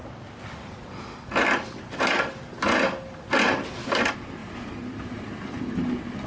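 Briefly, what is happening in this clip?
A metal wrench working the nut and bolt that join the treadle rod to the crank of a foot-treadle sharpening stone.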